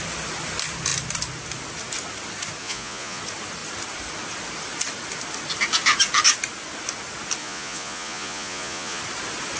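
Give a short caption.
Heavy rain pouring steadily.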